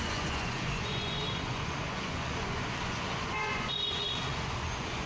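Steady street traffic noise with vehicle horns tooting several times: once at the start, again about a second in, and again about three and a half seconds in.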